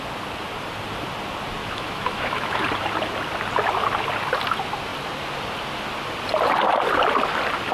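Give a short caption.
Kayak paddle dipping and splashing in river water.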